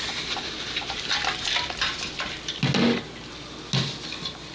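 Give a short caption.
Hard plastic Buster Cube treat dispenser being nosed and tumbled across carpet by a dog, the small treats inside rattling and clicking in irregular bursts.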